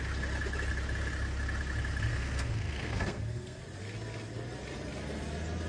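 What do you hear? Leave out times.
Safari vehicle's engine running with a steady low drone.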